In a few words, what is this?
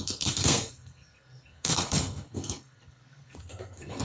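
pliers and wire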